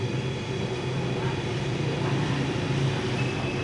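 Large stockpot of water at a hard rolling boil: a steady rumbling roar. Just before the end, a short high ringing tone starts.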